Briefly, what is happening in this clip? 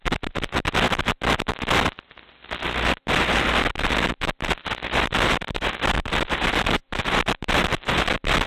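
Loud, harsh static-like noise on the audio channel of a 5.8 GHz analog FPV video link, under a steady low hum. It cuts out for an instant many times.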